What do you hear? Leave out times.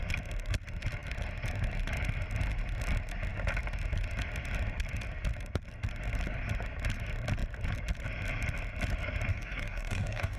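Dog sled running over packed snow: the steady scraping hiss of the runners on the trail, with a low rumble from the sled's vibration throughout.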